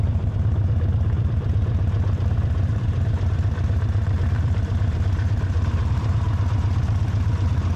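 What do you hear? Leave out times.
Kawasaki Ninja 400's parallel-twin engine running under way.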